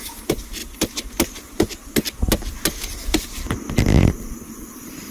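A digging tool striking and scraping into dry earth, a quick series of short, sharp strokes at about two or three a second, with a brief rougher burst just before it stops near the end.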